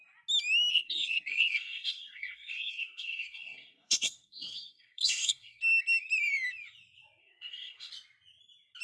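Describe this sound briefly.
A male Oriental magpie-robin (kacer) singing without a break: fast, varied whistled phrases with short pauses between them, and several sharp cracks among the phrases.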